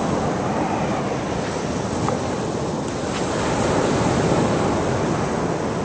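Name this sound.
ocean waves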